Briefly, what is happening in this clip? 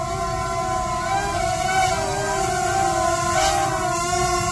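Parrot Swing mini quadcopter's four electric motors and propellers whining in flight.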